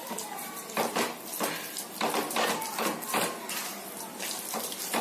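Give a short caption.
Spatula stirring a thick mass of sweet vermicelli in a metal kadhai.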